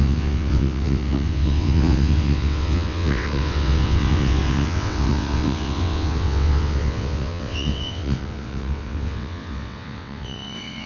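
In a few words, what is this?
train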